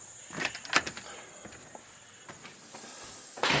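Pella glass patio door being opened and shut: a few latch and handle clicks in the first second, then a louder swish and bump near the end as it closes.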